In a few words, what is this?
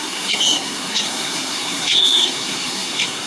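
gull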